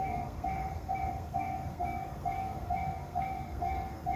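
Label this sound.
level crossing alarm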